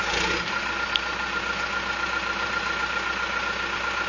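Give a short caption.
John Deere backhoe's diesel engine running steadily.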